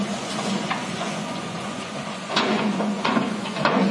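Wheel loader's diesel engine running steadily, with several sharp knocks and clanks over it.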